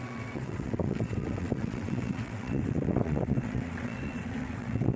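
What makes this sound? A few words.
engine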